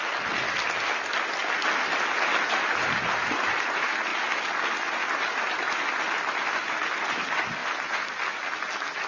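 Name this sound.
applause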